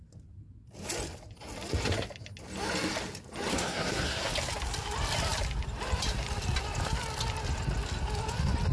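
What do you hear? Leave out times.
Small electric motor and gears of a small-scale RC crawler whining as it is driven.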